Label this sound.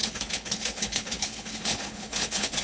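oven keypad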